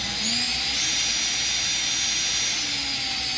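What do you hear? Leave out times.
Electric drill spinning a speedometer cable to drive a rebuilt speedometer on the bench, a steady motor whine with hiss.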